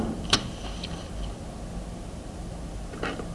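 Desk handling noise while a marker is hunted for: a single sharp click a little under half a second in, then quieter handling over a steady low hum.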